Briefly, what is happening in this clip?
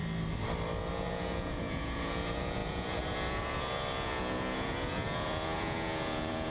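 2009 Yamaha R1 race bike's crossplane inline-four engine running hard, its pitch rising and falling again and again as the rider works the throttle and gears, over a steady rush of wind.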